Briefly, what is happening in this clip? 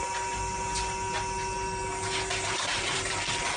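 CNC wheel lathe running as a PCD-tipped insert turns the face of an aluminium alloy wheel in an interrupted cut across the spokes. It makes a steady machine hum with a constant mid-pitched tone and scattered sharp ticks.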